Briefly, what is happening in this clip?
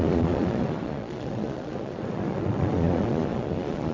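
Sea waves washing in and breaking.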